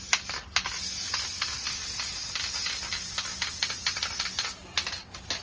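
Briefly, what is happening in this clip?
Aerosol spray paint can hissing in repeated bursts, stopping briefly between passes. Many light clicks and ticks run through the hiss.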